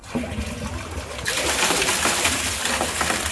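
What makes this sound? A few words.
pouring water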